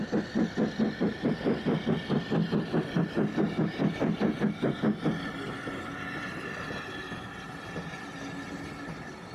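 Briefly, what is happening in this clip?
Steam locomotive working hard.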